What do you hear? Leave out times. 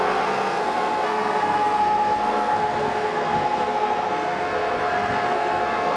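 Convoy of eight-wheeled armoured vehicles driving past: steady engine and tyre noise with a high, even whine over it.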